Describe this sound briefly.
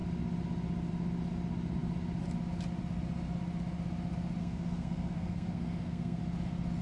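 Class 156 Super Sprinter diesel multiple unit's underfloor Cummins diesel engine running steadily under power as the train gets under way, heard from inside the passenger saloon as a low, even drone.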